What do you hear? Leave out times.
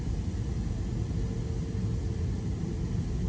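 Cabin noise of a Boeing 737-500 on final approach: a steady low rumble of airflow and its CFM56-3 engines.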